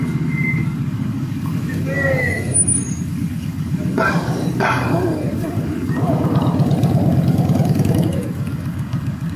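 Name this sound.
car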